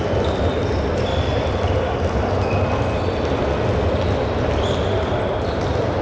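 Many handballs being dribbled at once, a dense, steady patter of bounces on a sports-hall floor, echoing in the large hall, with short high squeaks of shoes on the court.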